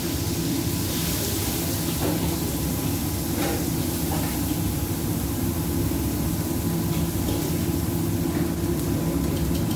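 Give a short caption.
Gas burner of a commercial wok range running with a steady low rumble, with a few light clinks of a metal ladle in the wok.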